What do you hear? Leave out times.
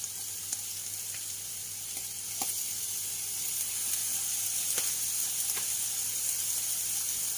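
Termite mushrooms and eggs sizzling in hot lard in a nonstick pan: a steady high hiss.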